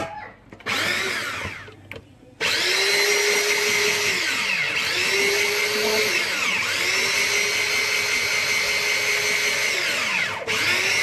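Electric rotary drum grater running as it shreds carrot: a couple of short bursts as it is switched on, then a steady motor whine from about two and a half seconds in, its pitch dipping briefly and recovering a few times.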